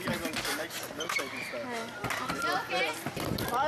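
Several people talking and chanting over one another, with a few sharp knocks of skateboards on concrete.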